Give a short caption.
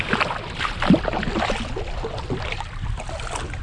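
Wind rumbling on the microphone, with water splashing and a string of knocks and clicks of gear against a NuCanoe plastic fishing kayak as a person climbs into it in shallow water.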